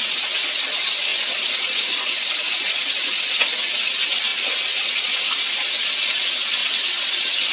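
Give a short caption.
Pot of mung bean stew boiling hard on a gas stove: a steady bubbling hiss.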